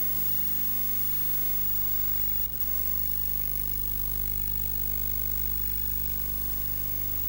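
Steady low electrical hum and hiss, with a brief faint click about two and a half seconds in.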